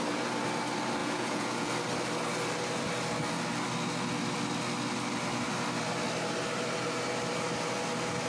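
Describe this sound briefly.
Outdoor heat pump unit running in cooling mode: a steady hum with several fixed tones under the even rush of its condenser fan.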